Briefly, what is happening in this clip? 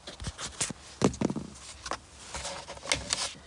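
Plastic interior trim around a car's steering column being handled and pulled off: a string of sharp clicks and knocks.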